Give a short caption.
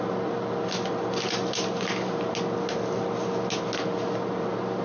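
Paper Happy Meal bag crinkling and rustling in irregular crackles as it is handled and turned, over a steady background hum.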